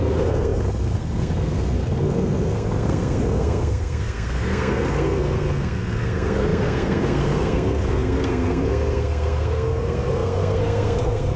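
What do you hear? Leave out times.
Holden VK Commodore's V8 engine revving hard while drifting, the revs climbing and falling back again and again as the throttle is worked.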